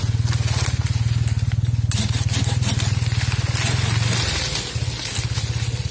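Dry pruned coffee branches and leaves rustling and crackling as they are dragged through the bush by hand, with a few sharp snaps and scrapes; the rustling thickens in the middle, then eases. A low, fast-pulsing rumble runs underneath.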